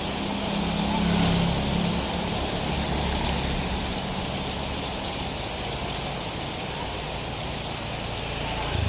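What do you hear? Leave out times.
Steady rain falling on a wet paved street, an even hiss.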